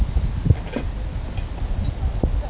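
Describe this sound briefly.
Volleyball being played on sand.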